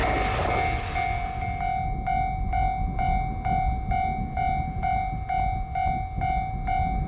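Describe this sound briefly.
A level-crossing warning bell rings in a steady pulsing beat throughout.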